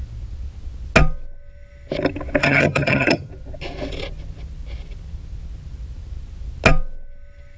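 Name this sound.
air rifle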